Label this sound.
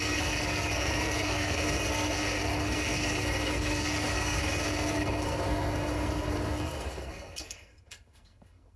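lathe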